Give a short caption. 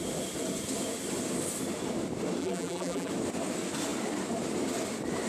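Chennai suburban electric train running, heard from its open doorway: a steady rumble of the wheels on the rails.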